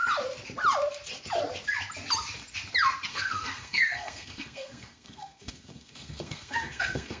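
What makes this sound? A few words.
puppy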